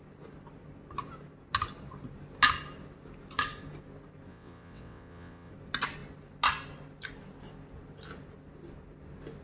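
Metal spoon clinking against a glass dipping-sauce bowl: several sharp clinks, the loudest about two and a half seconds in, with quiet chewing between them.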